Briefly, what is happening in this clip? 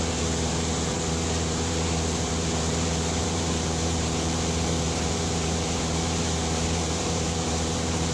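Light aircraft's engine and propeller droning steadily in level flight, heard inside the cabin, with an even rushing hiss of air over it.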